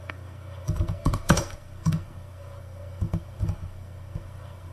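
Computer keyboard keys being typed in short irregular bursts of clicks, with pauses between them, over a low steady hum.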